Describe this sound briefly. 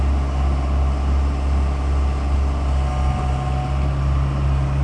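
Daewoo 75V mini excavator's diesel engine running steadily while it digs, a constant low hum.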